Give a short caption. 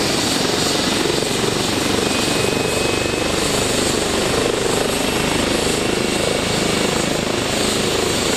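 Twin-turbine ADAC rescue helicopter running on the ground with its rotor turning before take-off: a steady high turbine whine over the rotor's sound.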